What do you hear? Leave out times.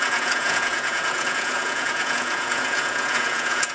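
Horizontal metal-cutting band saw running steadily with its coolant pump on.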